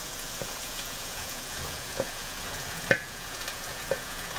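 Chopped eggplant sizzling in a hot frying pan as it is scraped in from a metal bowl with a spatula, with a few short sharp knocks of the spatula on the metal, the loudest about three seconds in.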